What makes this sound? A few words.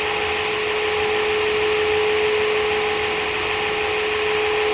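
hum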